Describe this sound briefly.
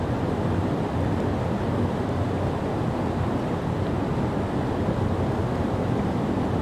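Whitewater of a creek rushing over a low rock ledge in small rapids: a steady, full rushing noise.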